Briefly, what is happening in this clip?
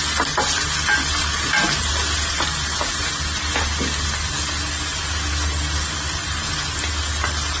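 Diced onion sizzling steadily in olive oil in a stainless steel frying pan, with scattered scrapes and taps of a nylon spatula stirring it.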